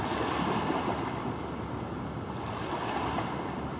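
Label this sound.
waves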